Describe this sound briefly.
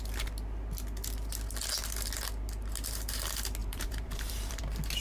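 Foil wrappers of Topps Pro Debut baseball card packs crinkling as they are handled and snipped open with scissors: a run of short rustles and snips.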